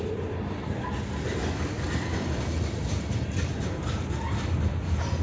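Freight train's tank cars and covered hopper cars rolling past close by: a steady rumble of steel wheels on the rails, with repeated clicks from the wheels.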